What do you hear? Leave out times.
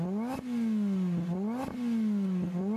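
2007 Lotus Exige S's supercharged 1.8-litre four-cylinder engine, fitted with a Larini Club Sport aftermarket exhaust, starts up and runs at a steady idle.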